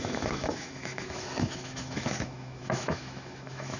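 Pages of a paper instruction booklet being handled and turned close to the microphone: soft paper rustling with a few sharp ticks and taps, the loudest about three seconds in.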